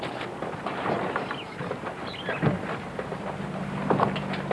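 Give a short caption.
A harnessed wagon horse stamps and shifts.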